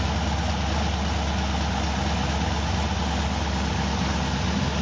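Cammed GM V8 engine idling steadily after its first start on a fresh heads-and-cam install and new tune.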